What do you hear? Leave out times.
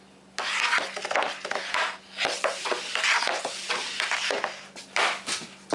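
Hockey stick blade scraping and sliding across a melamine shooting board as pucks are stickhandled, with a string of sharp clacks as pucks are struck by the blade and hit the stacked pucks.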